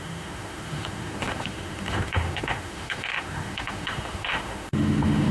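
Light, irregular clicks and taps of small objects being handled, about a dozen over five seconds; from about four and a half seconds in, a steady low hum.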